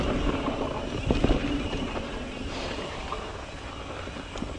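Mountain bike riding down a dirt trail, heard from a helmet-mounted camera: wind rumbling on the microphone over the noise of the tyres rolling on dirt, with a short burst of knocks from the bike over bumps about one and a half seconds in.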